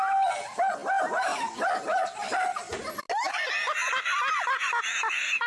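A dog barking and yipping in quick, repeated barks. About two and a half seconds in, this gives way to a man and a woman laughing hard.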